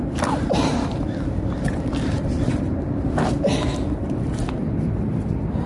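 Two short, sharp breathy grunts about three seconds apart from a man straining to force two stuck-together 360-degree magnet-fishing magnets apart, over a low steady background hum.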